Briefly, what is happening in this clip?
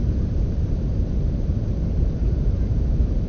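Steady low rumbling noise with a couple of faint short clicks.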